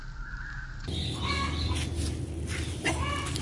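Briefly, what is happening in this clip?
A few short animal calls, like a fowl clucking, over a steady low rumble.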